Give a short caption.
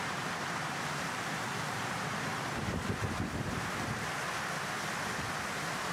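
Heavy rain pouring down steadily onto a flooded yard and a wet porch, a dense, even hiss.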